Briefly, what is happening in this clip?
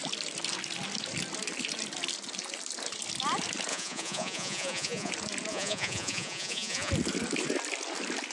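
Running water trickling and splashing continuously, fairly faint.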